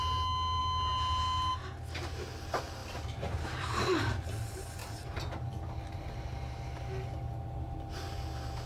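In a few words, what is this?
patient monitor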